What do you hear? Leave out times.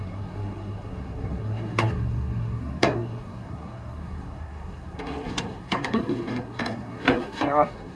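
Chrome headlight bezel clicking and tapping against the grille and headlight surround of a 1966 Chevy Impala as it is worked into place.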